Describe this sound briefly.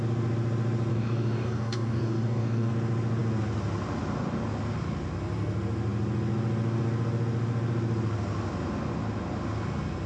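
Steady drone of a Cessna P210 Centurion's turbocharged six-cylinder piston engine and propeller, heard from inside the cabin.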